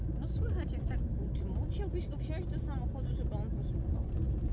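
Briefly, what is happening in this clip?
Toyota Hilux driving slowly through town streets.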